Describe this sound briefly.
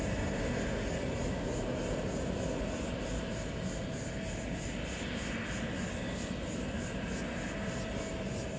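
Gulfstream G400 business jet's twin Rolls-Royce Tay turbofans running at low power as it rolls slowly along the runway after landing. The steady rumble and hiss, with a faint steady whine, slowly fades.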